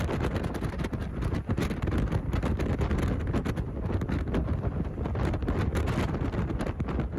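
Wind buffeting the microphone of a camera held at the window of a moving car, a loud irregular rumble over the car's road noise.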